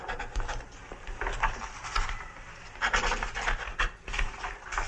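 Pen nib scratching across paper in quick, irregular strokes of handwriting and signing.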